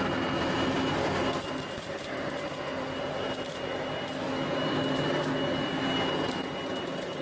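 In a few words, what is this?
leaf vacuum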